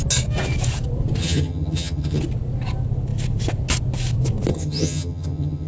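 Scattered light clicks and taps as chopsticks and tableware are handled on a bamboo table, over a low steady hum. A single short rising bird chirp comes about four and a half seconds in.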